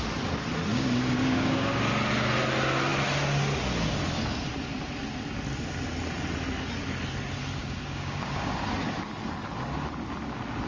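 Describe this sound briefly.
Classic sports cars driving past one after another.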